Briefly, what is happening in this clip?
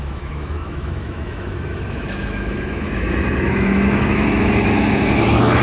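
City transit bus driving past close by.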